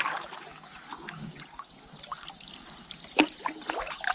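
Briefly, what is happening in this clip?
Water splashing and trickling beside a canoe, with scattered knocks against the hull.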